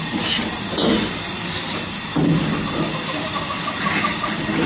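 Things set down on a carpeted floor: a sharp knock about a second in and a duller, lower thud about a second and a half later, as a tray with tea glasses and a teapot and a glass bottle are put down.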